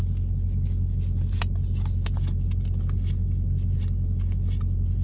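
Steady low drone of an idling diesel truck engine, heard from inside the cab. A few soft clicks of trading cards being flipped through by hand sit over it.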